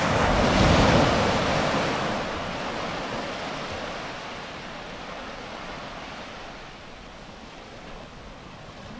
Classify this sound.
Soundscapes > Nature